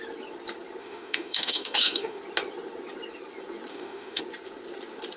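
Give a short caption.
Thin plastic bag crinkling as it is folded and cut with a blade.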